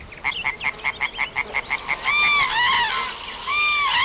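Animal calls: a rapid run of short calls, about six a second, then four longer calls in two pairs that rise and fall in pitch.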